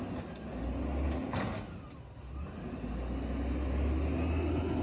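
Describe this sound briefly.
Automated side-loader garbage truck: its engine runs up under load with repeated rising whines as the arm works.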